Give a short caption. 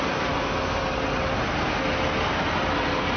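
Heavy diesel engines running steadily as a dump truck tips dirt from its raised bed, with a crawler bulldozer working nearby.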